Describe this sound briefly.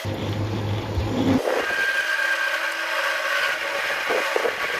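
A metal lathe is cutting a turning metal workpiece with a steady scraping hiss and a faint high whine.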